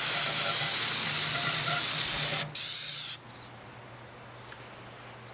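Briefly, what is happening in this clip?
Aerosol spray can of cleaner hissing as it washes aluminum shavings off a sanded intake manifold.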